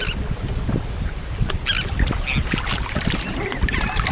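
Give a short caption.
Wind buffeting the microphone and choppy water against a kayak hull.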